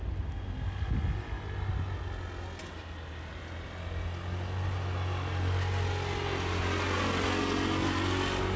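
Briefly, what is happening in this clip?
Road traffic on a city street: a car passes close by.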